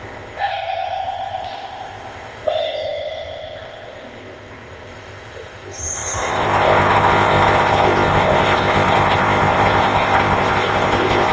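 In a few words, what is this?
chime, diesel railcar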